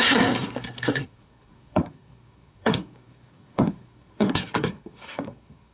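Glass bottle smashed against a bar counter: a loud shatter with breaking glass trailing off over about a second and a half. Then a string of single short knocks, roughly one a second.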